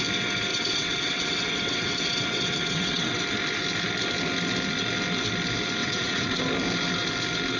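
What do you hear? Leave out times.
Small two-phase AC servo motor of a Smiths 203SUM1 aneroid height sensor running and driving its high-reduction gear train.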